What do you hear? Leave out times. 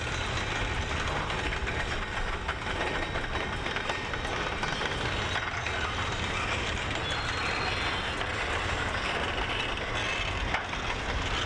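Double-stack container well cars of a freight train rolling past: a steady rumble of steel wheels on the rails with continual clicking and clattering.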